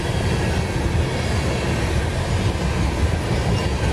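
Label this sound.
freight train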